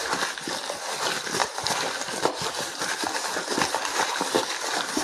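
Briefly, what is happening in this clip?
A deck of cards being shuffled by hand: a continuous run of soft, rapid clicks and papery rustling.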